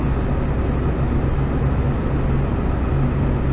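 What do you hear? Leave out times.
Afterburning military turbofan jet engine running with its afterburner lit in an enclosed engine test cell: a steady, heavy noise with a strong low rumble.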